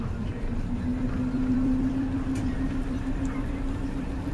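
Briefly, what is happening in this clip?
Bus engine running as the bus drives, a low rumble with a steady hum that slowly rises in pitch.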